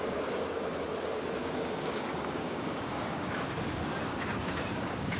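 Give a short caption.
Steady running noise of a moving vehicle heard from on board, with wind buffeting the microphone.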